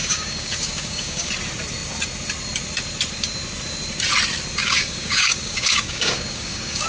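Handling noise from a plastic bottle and paintbrush being worked over bowls of paint: a few short, sharp scrapes about two-thirds of the way in. A steady low hum runs underneath.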